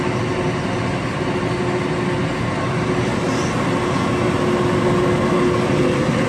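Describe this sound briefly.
LeBlond Regal servo-shift engine lathe running under power, its spindle turning: a steady, smooth hum of the headstock gearing with a few steady tones in it. A few short sharp clicks sound scattered through.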